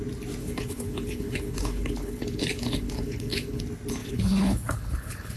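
A kitten eating soft food from a syringe: faint wet smacking and chewing clicks. A short louder sound comes about four and a half seconds in.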